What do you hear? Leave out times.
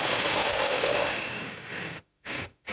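Milwaukee cordless drill running a bit into the trolling-motor mounting holes.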